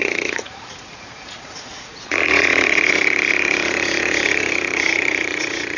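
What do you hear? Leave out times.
An adult blowing raspberries, lips buzzing loudly in two long blows.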